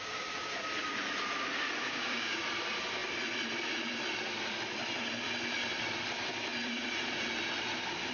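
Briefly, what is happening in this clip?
An ÖBB class 1116 "Taurus" electric locomotive and its EuroCity passenger coaches pass close by, arriving at the station.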